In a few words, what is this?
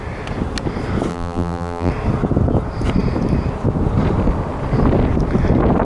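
wind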